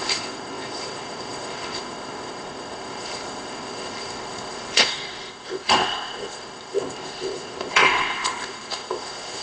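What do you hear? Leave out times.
Steel cones, adapters and a brake rotor clanking and scraping as they are slid onto the arbor of a Hunter brake lathe. A dozen or so sharp metal knocks and clinks come scattered through, with short scraping runs between them.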